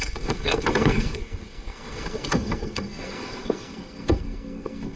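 Knocks and clatter of gear being handled aboard a small fishing boat, then a steady low hum that starts about four seconds in.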